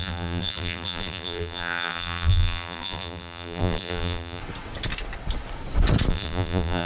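Light metal clicks and clinks as a slide-hammer seal puller is fitted into a rear axle seal, with a few heavier knocks about two and a half, three and a half and six seconds in.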